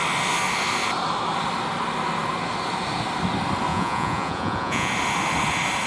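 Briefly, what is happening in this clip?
Boeing 787-8 airliner's jet engines running at take-off power as it rolls, rotates and lifts off: a steady, even roar with a faint whine running through it.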